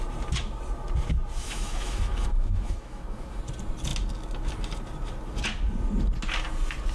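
Paper mounting template rustling and knocking against the wall under a pressing hand while screw holes are marked on it, with a few separate sharp taps.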